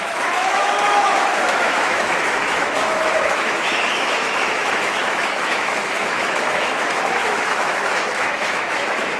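Audience applause breaking out as an orchestral piece ends: dense, steady clapping with a few voices calling out.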